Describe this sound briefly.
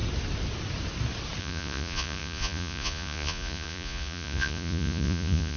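Rolling thunder.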